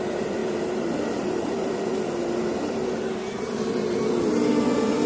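Honeybee colony roaring inside a hive sealed shut, heard through its closed entrance disc: a steady hum of agitated bees wanting to get out, wavering in pitch and growing a little louder in the second half.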